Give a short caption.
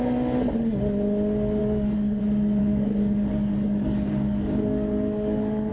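Renault Clio RS track car's engine pulling hard at full throttle, heard inside its stripped, roll-caged cabin.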